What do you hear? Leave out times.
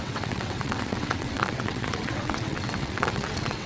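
Steady rain pattering on the surface of a pond, with the scattered ticks of single drops, while water streams and drips back off a square lift net as it is raised out of the water.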